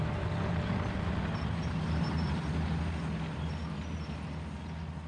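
Sherman tank driving along a road: a steady engine rumble with track and road noise, gradually fading in the second half.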